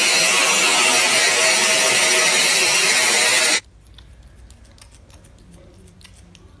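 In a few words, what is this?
hair dryer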